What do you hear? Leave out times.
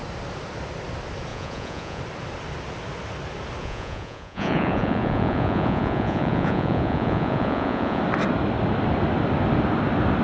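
Steady rushing of a creek's whitewater rapids in flood, the muddy water running high.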